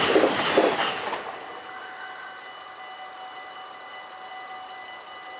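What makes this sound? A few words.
level crossing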